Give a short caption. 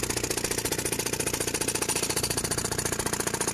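Handheld pneumatic breaker (air hammer) chipping into hard red soil, running as a fast, continuous hammering.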